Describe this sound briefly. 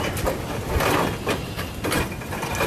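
Wire cutters working at a thin steel piece of a toaster's toast rack, bending and cutting it: faint scattered clicks and scrapes of metal on metal, a few sharper ticks now and then.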